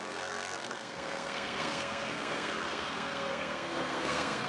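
Motorcycle engines at a drag-strip start line, with a sport bike held at high revs through a rear-tyre burnout. The engine note holds steady, then wavers and shifts in pitch about four seconds in.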